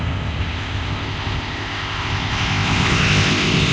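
Isuzu light truck's engine running at low speed as it creeps past close by, growing louder as it draws near, with a gravelly hiss from the tyres on the dirt road.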